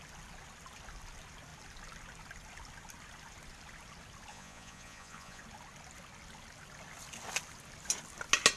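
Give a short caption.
Small stream trickling steadily over rocks.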